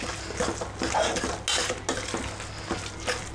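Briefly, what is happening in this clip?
Metal spoon stirring thick tomato masala in an open pressure cooker pot, with irregular scrapes and clinks of the spoon against the metal sides and bottom.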